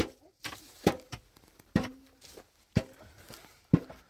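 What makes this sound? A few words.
impacts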